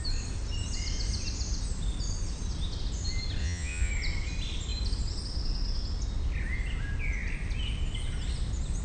Court-St.-Étienne, Belgique - The forest
Very quiet ambience in the forest. Wind in the trees, birds, silence.